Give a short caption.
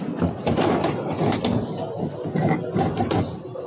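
Handling noise from PVC electrical conduit being positioned on steel rebar mesh: irregular knocks, clicks and scrapes.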